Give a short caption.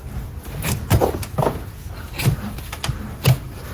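Farrier's hoof knife paring a horse's overgrown hoof sole.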